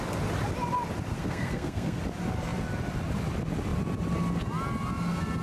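Donzi center-console boat's Mercury outboard engines droning steadily as it runs fast through choppy inlet water, with water rush and wind buffeting the microphone. A few short high whistling tones come in during the second half.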